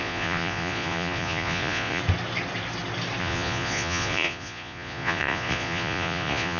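A steady hiss of water heating in a pot, with a soft thump about two seconds in and two sharp clicks near the middle as a chef's knife trims an onion against the cutting board.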